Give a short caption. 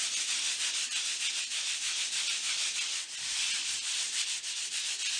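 Hand sanding of hardened Sheetrock 90 setting compound over drywall patches, a rapid scratchy rasp of quick back-and-forth strokes, knocking down the rough edges.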